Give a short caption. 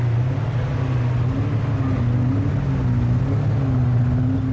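Performance car engines accelerating away one after another.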